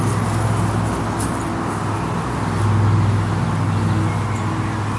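Steady low motor hum, swelling a little about three seconds in.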